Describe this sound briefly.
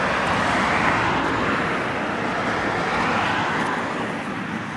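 Road traffic going by.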